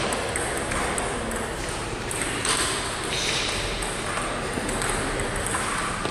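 Table tennis balls struck by paddles and bouncing on the tables in rallies: a run of short sharp clicks, the loudest right at the start.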